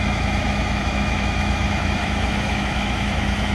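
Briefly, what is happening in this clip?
Large truck engine idling steadily.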